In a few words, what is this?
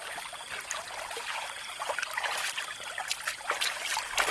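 water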